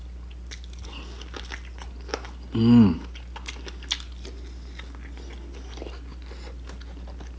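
Close-up mouth sounds of eating pork spare rib by hand: biting meat off the rib, chewing and lip smacking in many small wet clicks. A brief hummed 'mm' about three seconds in.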